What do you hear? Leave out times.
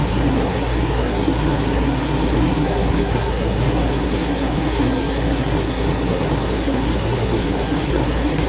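A machine running steadily.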